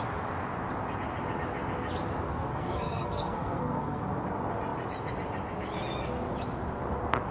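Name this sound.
bird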